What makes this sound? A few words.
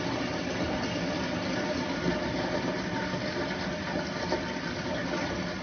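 washing machine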